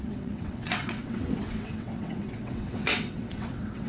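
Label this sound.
bowl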